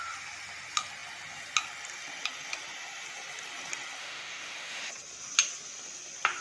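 Pan of ground-coconut curry paste cooking on a low flame, giving a faint steady sizzle while curd is poured in. Several sharp clicks and taps break through it, the loudest about five seconds in.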